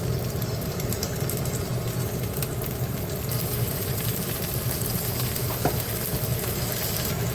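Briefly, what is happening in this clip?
Pieces of starch-dusted chicken breast sizzling as they fry in oil in a nonstick frying pan.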